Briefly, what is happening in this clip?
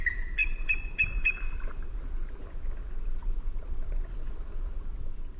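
Bald eagle calling.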